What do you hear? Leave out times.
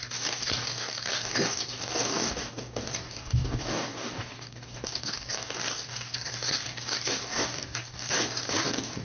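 Plastic foil wrapper of a 2018 Bowman baseball jumbo pack crinkling and tearing as it is opened, with the cards being handled and flipped through; an irregular crackling that goes on and off throughout.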